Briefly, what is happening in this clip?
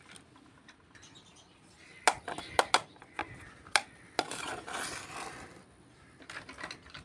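Small hollow plastic toy kitchen pieces handled and set down on a hard surface, with quick runs of light clicks and taps, and stretches of rustling in between.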